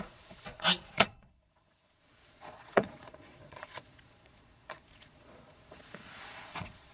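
Knocks and clicks of a 1957 Cadillac's glove box lid and sun visor being worked by hand: two sharp knocks about half a second in, then a single knock about two and a half seconds in and a few faint clicks.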